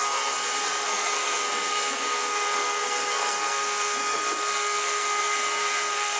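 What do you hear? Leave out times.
Electric woodworking power tool running against wood. Its motor whine holds steady.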